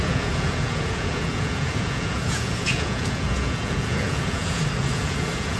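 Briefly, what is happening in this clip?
Interior of a 2006 New Flyer electric trolleybus under way: a steady low rumble of the ride.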